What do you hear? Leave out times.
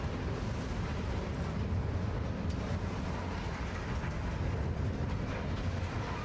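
Steady low rumble and road noise of a truck driving, heard from on board the truck.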